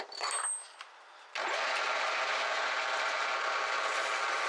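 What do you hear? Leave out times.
Small metal lathe running steadily, its motor and spindle making an even whine while a brass workpiece spins in the chuck and is worked by hand.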